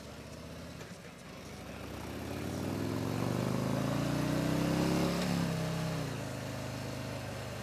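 Harley-Davidson Street Glide Special's V-twin engine accelerating under way: its note climbs and grows louder for several seconds, drops sharply about five seconds in, then runs steady at a lower pitch.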